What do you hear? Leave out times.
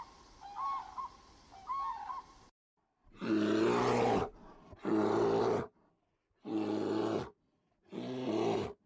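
A flock of whistling ducks giving a dense chorus of thin, high whistles.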